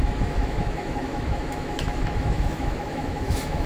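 Steady low rumble of room background noise with a faint constant hum, of the kind a fan or air conditioner makes, and a light click about two seconds in.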